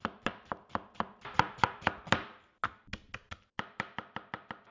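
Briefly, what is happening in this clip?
Chef's knife chopping an onion on a cutting board.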